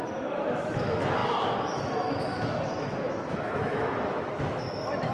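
Echoing gym sound of a youth basketball game: players and spectators calling out, a basketball bouncing on the hardwood floor, and short high sneaker squeaks on the court.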